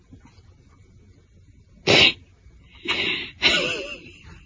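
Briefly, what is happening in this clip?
A cat hissing.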